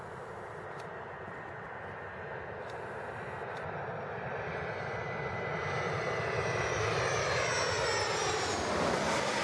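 Business jet's turbofan engines, a steady jet noise that swells as the aircraft passes close by. A high whine falls in pitch as it goes past.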